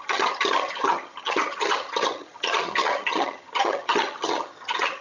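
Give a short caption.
English bulldog eating greedily from a bowl: a fast, continuous run of wet chomping, smacking and slurping.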